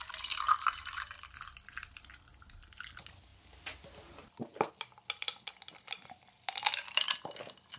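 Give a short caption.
A fruit drink poured from a paper carton into a glass, the pitch of the pour rising as the glass fills. Handling noises and a sharp click come before it.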